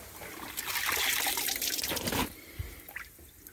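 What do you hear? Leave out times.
Soaked cardboard being pulled out of a tote of brown mulch water, with the water trickling and pouring off it back into the tub.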